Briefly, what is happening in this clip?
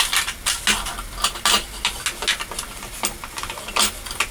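Scattered sharp clicks and knocks of hard parts being handled as a plastic chuck guard is fitted around a bench drill's spindle housing.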